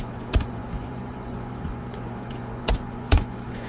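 About five separate, sharp computer keyboard and mouse clicks, spaced unevenly over a few seconds, as dimension values are typed in. A faint steady low hum lies under them.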